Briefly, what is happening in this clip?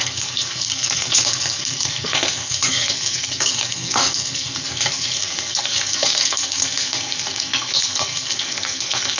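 Paneer cubes frying in mustard oil in a wok: the hot oil sizzles with constant sharp crackling pops, while a metal spatula stirs the pieces and scrapes against the pan.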